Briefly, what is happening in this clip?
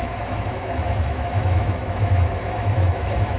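Carburetted petrol engine of a 1999 Toyota Kijang LGX running, heard from beneath the car, with an uneven low throbbing from an exhaust pipe that has broken apart from corrosion. A few light clicks come from hands on the pipe.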